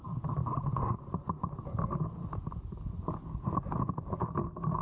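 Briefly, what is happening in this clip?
Snowboard sliding and carving over packed, tracked snow: a continuous rumble with rough, chattering scrapes from the base and edge. Wind buffets the microphone.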